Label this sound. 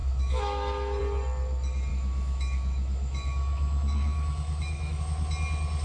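diesel locomotive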